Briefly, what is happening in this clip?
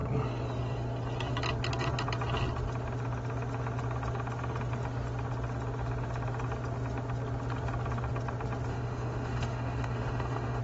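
Magpie Daedalus electric spinning wheel running steadily, its motor turning the flyer and bobbin as yarn with wool locks is drawn on.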